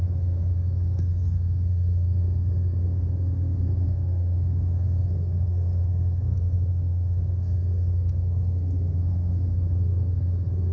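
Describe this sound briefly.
Inside the cabin of an Embraer 195 climbing after takeoff, beside the wing engine: a steady low drone of the GE CF34-10E turbofans and rushing air.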